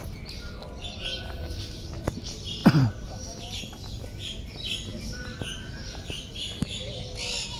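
Many birds chirping and calling, short high chirps overlapping one another. About three seconds in, one brief loud cry falls steeply in pitch.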